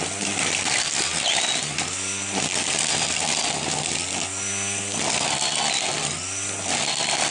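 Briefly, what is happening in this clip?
Brush cutter (lawn trimmer) running.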